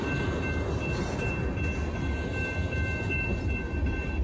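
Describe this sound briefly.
Tank cars of a freight train rolling steadily past at close range: a continuous rumble of steel wheels on the rails with irregular clacks. A faint, steady high-pitched whine runs alongside.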